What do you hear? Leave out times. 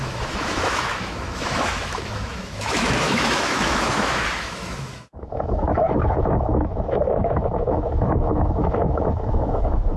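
Small waves washing in over a shallow pebble beach.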